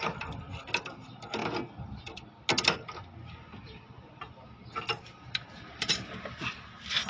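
Wrench working the nut on a tie rod end's ball stud: short metallic clicks and knocks at uneven intervals, loudest about three seconds in.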